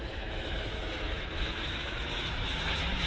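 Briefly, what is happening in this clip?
Kingtech K45 turbojet of a Freewing A-10 Warthog RC jet model flying overhead.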